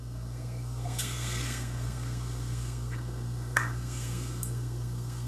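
A man sipping bourbon from a tasting glass and working it around his mouth, with faint wet mouth and breathing sounds and a couple of soft small clicks. A steady low hum lies under it all and is the loudest sound.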